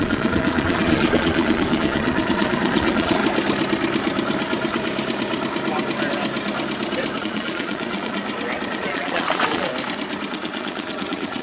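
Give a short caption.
Boat outboard motor running steadily at low speed.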